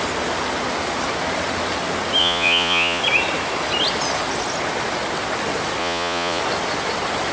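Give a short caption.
Steady rain falling on leaves, a constant hiss.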